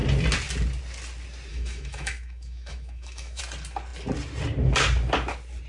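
Handling and movement sounds from someone shifting in a swivel chair and reaching for things: low rumbles with knocks near the start and again about four seconds in, with a few sharp clicks scattered between.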